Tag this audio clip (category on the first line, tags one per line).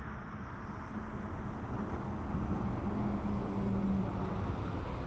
Sound effects > Vehicles
vehicle
engine
bus